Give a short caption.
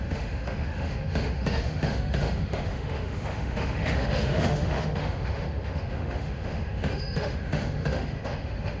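Open-top hopper cars of a freight train rolling past: a steady rumble of steel wheels on the rails, with repeated clicking as the wheels run over the track.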